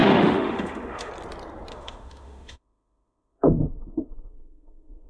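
Echo of a .30-06 rifle shot from an M1 Garand fading away across the range, then, after a short cut, a sharp bang heard close to the target as another armor-piercing round strikes the steel/ceramic armor plate, followed by a few small clicks.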